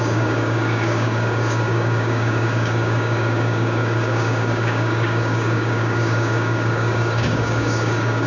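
A steady low electrical hum, with a few faint ticks.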